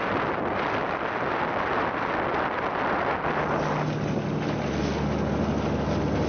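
Wind gusting on the microphone over water and a passing boat. About three and a half seconds in, the sound changes to the steady low drone of a Coast Guard 47-foot motor lifeboat's engines, with water rushing and splashing along the hull as a swimmer is towed alongside.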